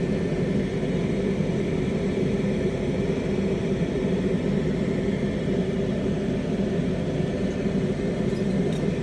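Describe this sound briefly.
Lampworking bench torch flame burning with a steady low rumble.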